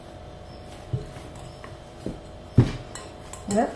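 Bread dough being kneaded and pressed by hand in a glass bowl, with a few soft knocks of the dough and hands against the glass, the loudest about three seconds in.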